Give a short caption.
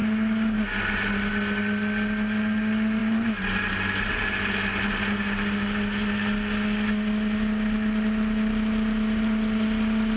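Onboard sound of a Formula Ford 1600 single-seater's 1.6-litre Ford four-cylinder engine running hard at racing speed, with wind rushing past the open cockpit.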